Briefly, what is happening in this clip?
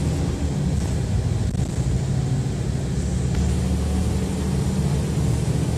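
City transit bus on the move, heard from inside the cabin: a steady low drone of engine and road noise.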